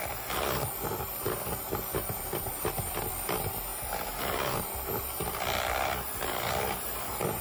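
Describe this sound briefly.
Electric hand mixer running steadily, its twin beaters whipping thick chocolate cake batter in a bowl.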